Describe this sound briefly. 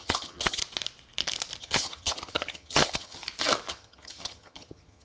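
A 2019 Topps Archives baseball card pack's wrapper crinkling and tearing as it is ripped open by hand.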